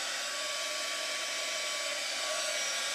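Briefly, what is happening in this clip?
Hair dryer running steadily, blowing over freshly sprayed paint to tack it off, with a few faint steady tones over its airflow.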